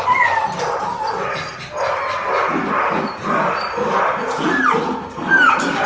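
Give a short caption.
Puppies play-fighting, giving short high yips and whines.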